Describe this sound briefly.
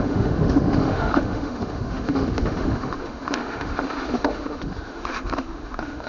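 Mountain bike rattling and clattering as it rolls downhill over a rough gravel and grass track, with dense knocks from the frame and handlebar-mounted gear.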